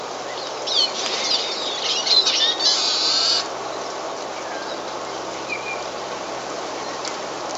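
High-pitched songbird calls and chirps for about two and a half seconds, ending in a short rapid trill, over a faint steady background hiss.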